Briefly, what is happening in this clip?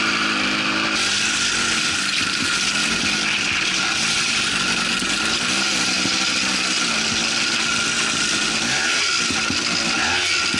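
Quad bike engine running as it is ridden, its pitch rising and falling with the throttle, over a steady hiss.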